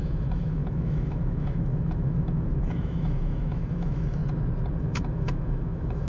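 Cabin noise of a 2013 Ford Fiesta 1.0 EcoBoost on the move: its three-cylinder engine running along with tyre and road rumble, a steady low drone.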